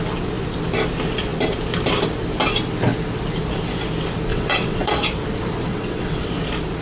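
Forks clinking and scraping against dinner plates while eating: several short, sharp clinks, the loudest about four and a half seconds in.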